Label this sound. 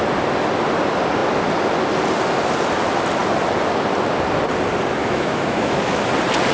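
ocean waves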